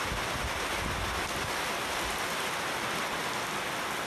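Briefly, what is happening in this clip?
Heavy rain pouring steadily onto standing water on a paved yard and onto leafy bushes.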